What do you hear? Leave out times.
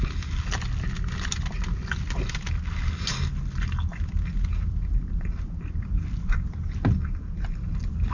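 A person chewing and biting into a slice of pizza close to the microphone: irregular small crunches and clicks, over a low steady background rumble.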